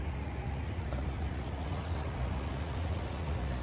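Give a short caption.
Semi-truck diesel engine idling: a steady low rumble.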